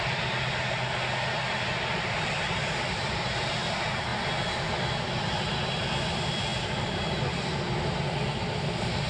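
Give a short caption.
Airbus A380-800's four jet engines running steadily as the airliner rolls along the runway.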